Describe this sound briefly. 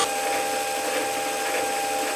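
Metal lathe running steadily with a continuous whine from its drive, turning the connecting rod blank.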